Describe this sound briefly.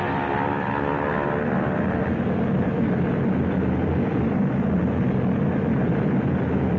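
Radial piston engines of Boeing B-17 Flying Fortress bombers running at high power in a steady, loud drone. It swells gradually.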